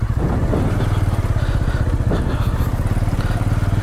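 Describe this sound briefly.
Motorcycle engine running steadily at low speed, with a few short knocks and rattles.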